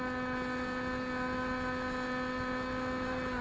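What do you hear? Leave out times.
Electric motor and pusher propeller of a Bixler RC foam plane, heard from its onboard camera.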